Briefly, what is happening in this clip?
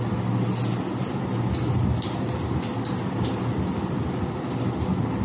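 A steady rushing noise with a low hum, over which come scattered light clicks and scrapes of fingers and food on metal dinner plates as two people eat by hand.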